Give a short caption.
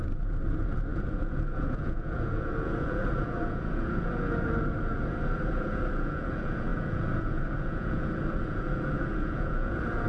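Cub Cadet LTX1050KW lawn tractor's engine running steadily under load while plowing snow, its pitch wavering slightly.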